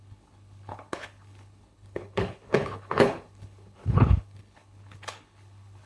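Hard plastic screwdriver-bit cases being handled in an aluminium tool case: a string of clicks and knocks, the loudest a dull thump about four seconds in as a case is lifted and set down.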